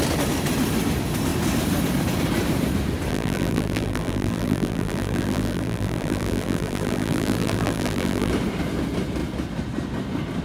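Freight train's covered hopper cars rolling past: a steady rumble and clatter of steel wheels on the rails. It eases off a little near the end.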